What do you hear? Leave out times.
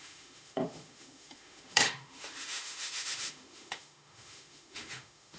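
A paper towel and cloth rubbing in quick repeated strokes over the polished wooden body and handle of an antique hand plane, buffing the finish.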